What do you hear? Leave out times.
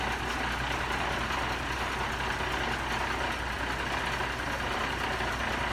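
Minibus engine idling steadily.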